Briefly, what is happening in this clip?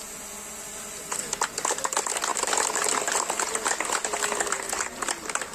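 A small group of people clapping.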